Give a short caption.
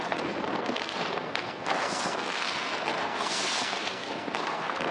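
New Year's Eve fireworks and firecrackers going off all around: a dense, continuous clatter of bangs and crackles.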